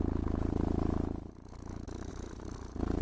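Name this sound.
cat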